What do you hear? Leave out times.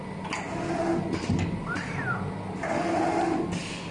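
Automatic pocket-setting machine at work.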